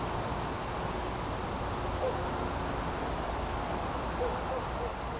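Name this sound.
cricket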